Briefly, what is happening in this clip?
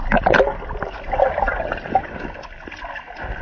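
Water gurgling and sloshing around a camera held just under the surface of shallow sea water.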